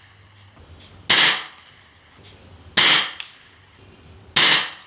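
Three shots from a .177 Gamo Hunter 440 AS break-barrel spring-piston air rifle, about a second and a half apart. Each is a sharp crack with a short ring after it.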